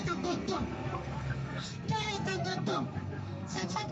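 A woman's voice preaching in French through a microphone and loudspeaker, over the babble of a market crowd and a steady low rumble.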